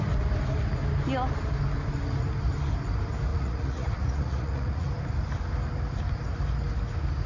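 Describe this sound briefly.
Steady high insect drone over a low rumble of outdoor background noise.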